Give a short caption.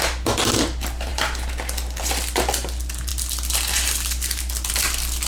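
A trading card pack being torn open by hand.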